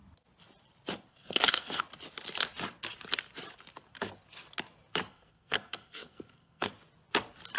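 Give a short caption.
Slime being squeezed and pressed by hand, giving dense crisp clicking and crackling pops.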